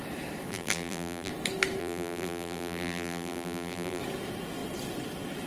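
A woodpecker's bill tapping on a tree trunk: a handful of single sharp taps between about a half and two seconds in, two of them louder. Under them runs a steady low rumble of background noise.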